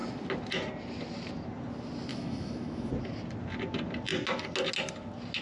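Sharp metallic clicks of a steel exhaust-hanger extension spring and needle-nose pliers as the spring's end hook is worked onto the hanger: one click about half a second in, then a quick run of several clicks a few seconds later.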